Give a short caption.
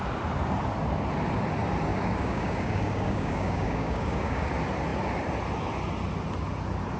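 Road traffic on a busy multi-lane street, cars passing one after another in swells of tyre and engine noise.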